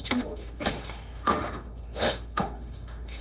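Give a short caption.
A metal spoon clinking and scraping against a stainless steel pot as chicken stew is stirred.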